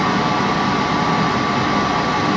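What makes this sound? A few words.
machine hum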